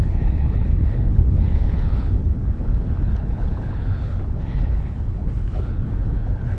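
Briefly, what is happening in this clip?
Steady low rumble of wind on the microphone and water against a small fishing boat on choppy water.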